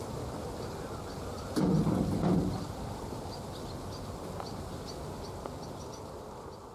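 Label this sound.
insects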